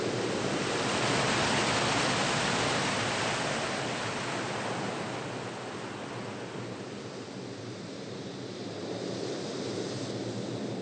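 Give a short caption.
Ocean surf: a rushing wash of waves that swells and ebbs slowly.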